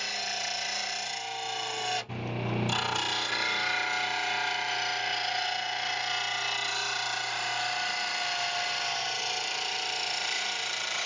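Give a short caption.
Oregon 88-025 1/3 HP blade grinder's wheel grinding the edge of an old, dull steel lawn mower blade to sharpen it. There is a steady rasping grind over the motor's constant hum.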